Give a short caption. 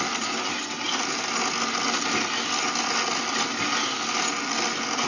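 A Super 8 film projector running steadily, its motor and film transport making a constant mechanical whir with hiss.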